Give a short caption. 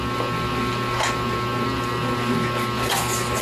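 Packaging wrapper crinkling in a few short bursts as a small wrapped item is handled and unwrapped by hand, over a steady hum.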